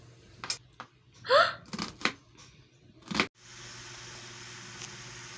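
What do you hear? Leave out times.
Scattered light clicks and knocks of kitchen handling.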